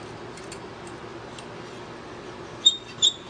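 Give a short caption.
Light metallic clicks and clinks, some with a short ring, as pliers work a tight steel shaft through the hub of a small model steam engine's flywheel.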